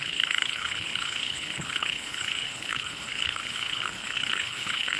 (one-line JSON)
{"title": "茅埔坑溼地公園, 桃米里, Taiwan - Frogs chirping", "date": "2015-08-11 19:41:00", "description": "Frogs chirping, Wetland\nZoom H2n MS+XY", "latitude": "23.94", "longitude": "120.94", "altitude": "470", "timezone": "Asia/Taipei"}